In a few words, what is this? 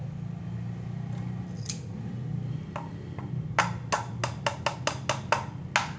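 cordless drill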